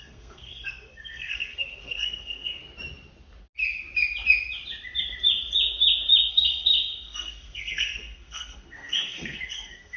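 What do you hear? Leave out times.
A group of ducklings peeping.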